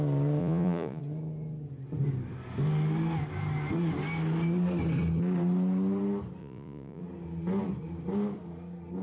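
BMW 325 rally car under hard acceleration, its engine note climbing through the revs with breaks at gear changes. The car is loud through the middle and lower near the end as it pulls away.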